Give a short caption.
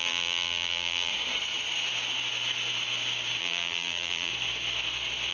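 Large band saw running continuously as its blade cuts through a log, a steady loud noise with a strong high hiss; the lower hum shifts a few times as the log is fed through.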